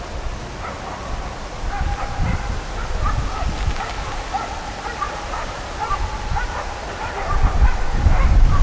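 2M62 diesel locomotive's two-stroke engine running with a low rumble that grows louder near the end, under a scatter of short, repeated animal calls.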